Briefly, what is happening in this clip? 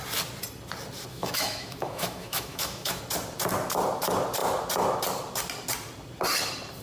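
Chef's knife chopping carrot, celery and onion on a plastic cutting board: uneven single knife strikes.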